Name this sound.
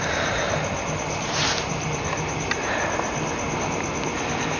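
grass rustling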